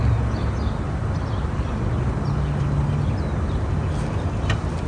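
Outdoor background sound: a steady low rumble with faint, scattered bird chirps, and a single light click near the end.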